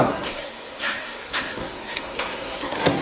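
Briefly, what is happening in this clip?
Irregular knocks and clatter of tools and parts being handled.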